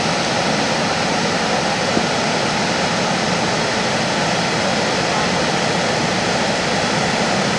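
Floodwater rushing through a desert wash: a steady, even rush of moving water with no breaks.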